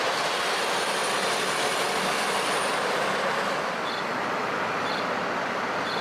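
Road traffic noise: vehicles passing on a wide city street, with one passing loudest in the first half. Three faint short beeps about a second apart can be heard near the end.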